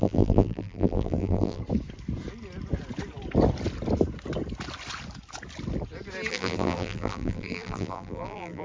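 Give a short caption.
Strong wind buffeting the microphone, a rough low rumble that rises and falls in gusts.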